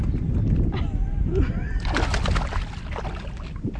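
A hooked black bass thrashing and splashing at the water's surface beside the boat, with a quick run of splashes about two seconds in. Wind rumbles on the microphone throughout, and faint voices are heard.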